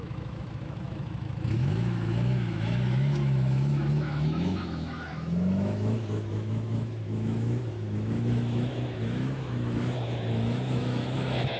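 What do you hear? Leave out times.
A 4x4 off-road vehicle's engine runs steadily.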